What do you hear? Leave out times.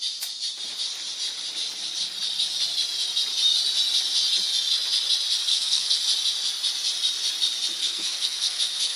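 Model trains running on a model railway layout.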